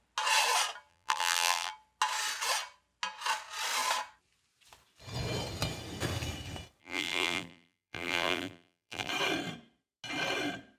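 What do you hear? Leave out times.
Repeated back-and-forth rasping strokes of hand abrasion on a metal part, such as filing or sanding rust, with a faint metallic ring.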